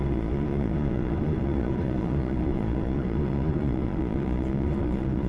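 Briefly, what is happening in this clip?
Cabin noise of a Boeing 737-800 taxiing after landing: its CFM56-7B turbofan engines at idle thrust, heard as a loud, steady drone with a faint steady whine above it.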